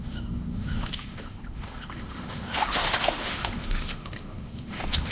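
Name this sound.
fish splash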